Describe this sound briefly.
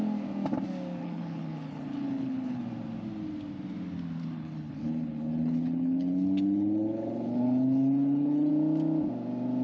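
Audi R8 V10 Spyder's naturally aspirated V10 through an ASG exhaust with its valves open.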